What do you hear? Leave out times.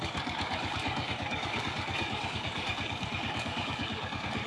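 Two-wheel power tiller's single-cylinder diesel engine running steadily under load as it tills a flooded paddy field, with a fast, even firing beat.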